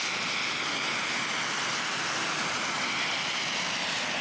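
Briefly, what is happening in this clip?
Kamov Ka-52 helicopter flying low: a steady, loud turbine whine and rotor noise, its pitch drifting slowly as it moves.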